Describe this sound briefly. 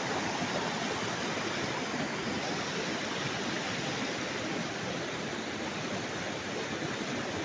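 Fast mountain river rushing over rocks and rapids, a steady whitewater roar without a break.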